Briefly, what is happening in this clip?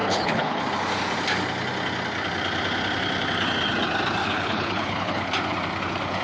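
Ex-military 5-ton 6x6 truck's engine running steadily as the truck turns and pulls away along the road shoulder, with a few short clicks.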